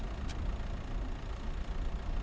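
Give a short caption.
Jet engine noise from an Airbus ACJ319's two IAE V2500 turbofans at climb power after takeoff, heard on the ground as a steady low rumble.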